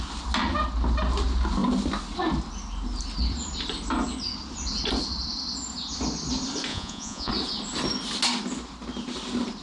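The brake pedal and linkage of a 1955 Fordson Major tractor being worked by foot to check the movement of the freshly fitted brake shoes and drum: a series of knocks and clicks, with high squeaking in the middle.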